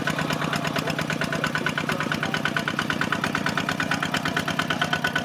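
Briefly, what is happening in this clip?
Two-wheel walking tractor's single-cylinder diesel engine running steadily with a rapid, even chugging while it pulls a disc plough through the soil.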